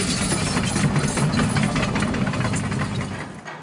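An engine running with a steady, rapidly pulsing rumble, fading out just before the end.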